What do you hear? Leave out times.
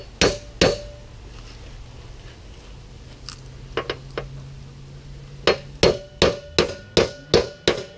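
Claw hammer tapping a bearing driver to seat a roller bearing in a Hustler Raptor SDX mower-deck spindle housing.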